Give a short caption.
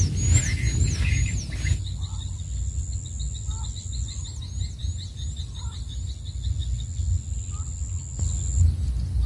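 Pondside ambience: high-pitched bird chirps and rapid insect trills, over a low steady rumble.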